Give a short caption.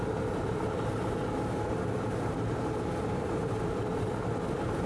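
Cessna 172's piston engine and propeller droning steadily, heard inside the cockpit on approach to landing, with wind noise over the cabin.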